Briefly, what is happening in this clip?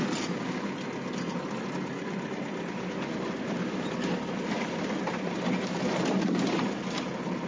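Off-road 4x4 running slowly over a rough dirt track, heard from inside the cab: steady engine and body noise with occasional knocks and jolts.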